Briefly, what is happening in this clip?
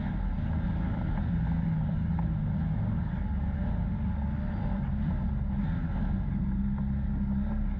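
A motor vehicle's engine running while under way, with a steady low rumble.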